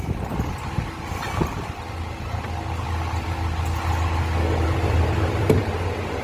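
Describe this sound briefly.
A steady low hum.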